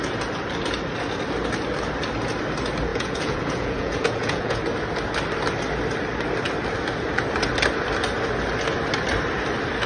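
Electric model train running steadily on its track, with a continuous rolling hum and irregular light clicks as the wheels pass over the rail joints.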